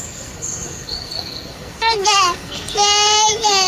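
A child's high voice singing: a short call that falls in pitch about halfway through, then two held notes near the end. Before it, two seconds of quiet background with faint high chirps.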